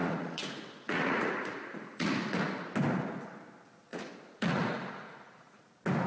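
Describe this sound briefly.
Flamenco shoes striking a studio floor in uneven footwork, single stamps and quick pairs, each echoing in the bare room.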